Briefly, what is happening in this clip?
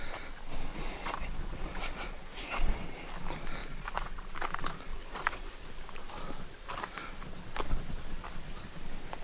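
Footsteps crunching irregularly over dry palm fronds, twigs and cracked dirt, with rustling of dry brush.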